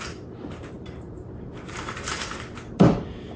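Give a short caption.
Plastic Rubik's cube being turned by hand, in short bursts of clicking and rattling.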